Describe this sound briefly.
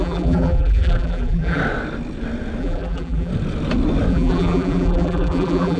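Mountain bike being ridden over dirt: steady rolling noise from the tyres and bike.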